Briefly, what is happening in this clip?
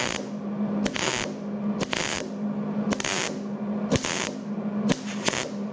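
MIG welder striking a row of short tack welds on thin sheet steel.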